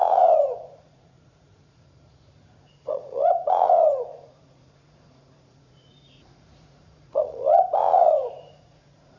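Spotted dove cooing: three phrases about four seconds apart, each a short note followed by two longer arching notes.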